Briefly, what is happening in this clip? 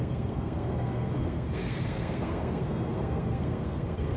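Steady low mechanical rumble and hum of heavy machinery.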